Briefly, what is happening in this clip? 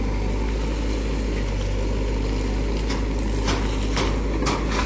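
JCB 3DX backhoe loader's diesel engine running steadily as it digs and loads gravel, with scattered sharp clanks and rattles of the bucket and stones.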